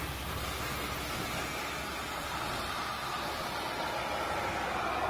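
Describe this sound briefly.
Down-the-hole (DTH) borewell drilling rig at work: a loud, steady rush of compressed air blows cuttings and water out of the borehole around the drill pipe, with the rig's engine running underneath.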